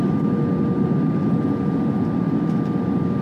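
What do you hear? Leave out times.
Cabin noise of an Airbus A320 in flight, heard from a window seat over the wing: the steady rumble of jet engines and rushing air, with a constant whine over it.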